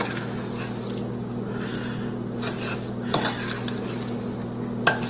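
A utensil stirring sugar- and flour-coated blackberries in a glass bowl. Soft scraping is broken by a few light clicks against the glass, over a faint steady low hum.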